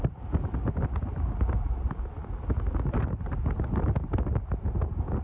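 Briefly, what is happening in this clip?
Wind buffeting the microphone: a loud, gusty rumble that rises and falls in level.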